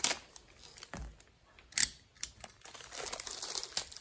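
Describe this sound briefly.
Clear plastic bag crinkling in short, sharp crackles as a new foam handlebar grip is taken out of its packaging.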